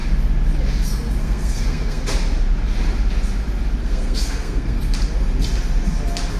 Newton Abbot Pumpkin Cafe at railway station
Newton Abbot, Devon, UK